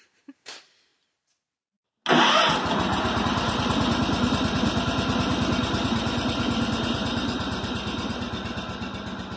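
A small garden tractor engine catches with a sudden burst and runs with an even, rapid firing beat, then slowly fades out over the last few seconds.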